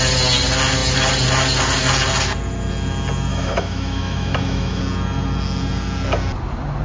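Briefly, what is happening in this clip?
Dremel rotary tool spinning a chainsaw sharpening bit against the cutters of a chainsaw chain: a loud rasping grind over the tool's high motor whine.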